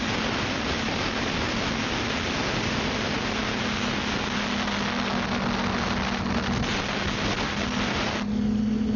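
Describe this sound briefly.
Wind rushing over the microphone of a DJI F450 quadcopter's onboard camera in fast flight, over the steady hum of the drone's motors and propellers.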